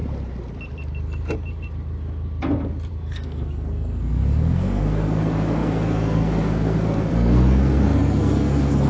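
Narrowboat's diesel engine running low with a few knocks in the first few seconds, then revved up about four seconds in, its note rising and holding, and rising again near the end as power is put on to work the boat around a tight bend.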